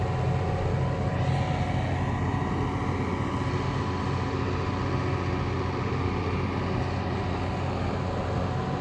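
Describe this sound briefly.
A heavy diesel construction machine running.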